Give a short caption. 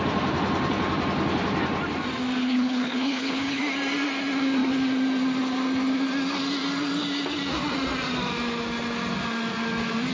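Engine of a drum concrete mixer running with a heavy rumble.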